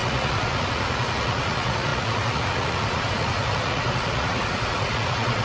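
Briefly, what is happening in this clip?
Steady jet airliner-style flight deck noise at cruise altitude: an even rush of airflow and engine noise with a constant low hum, unchanging throughout.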